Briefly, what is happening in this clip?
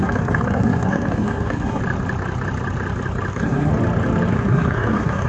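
Mercedes OM606 three-litre straight-six diesel idling steadily in a Sprinter engine bay.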